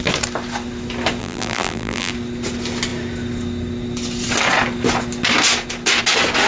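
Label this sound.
clicks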